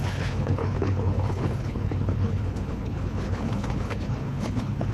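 Cardboard box flaps and packing rustling, with light taps and clicks as hands reach in among boxed gauges, over a low steady hum.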